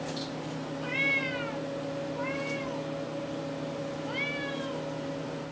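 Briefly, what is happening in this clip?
Tabby cat meowing over and over, about eight short meows that each rise and fall in pitch, begging for food while a can of tuna is opened.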